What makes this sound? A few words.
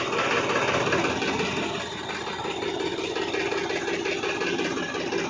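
tractor engine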